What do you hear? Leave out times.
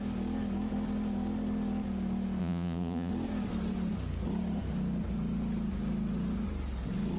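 Polaris Sportsman ATV's parallel-twin engine running at a steady trail speed.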